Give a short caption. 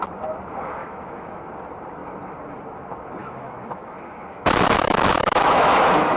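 Steady, muffled road and engine noise inside a heavy vehicle's cab.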